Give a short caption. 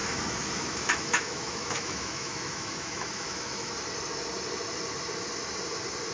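Gas burner running steadily under a wok of fried rice.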